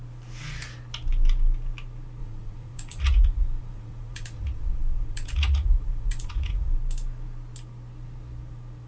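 Computer keyboard keys and mouse buttons clicking, about a dozen irregular clicks, some in quick pairs, a few with a dull knock under them, over a steady low hum.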